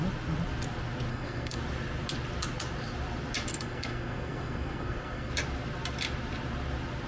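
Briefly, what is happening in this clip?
Hand ratchet tightening the water pump cover nuts on a sterndrive lower unit: scattered, uneven sharp clicks over a low steady hum.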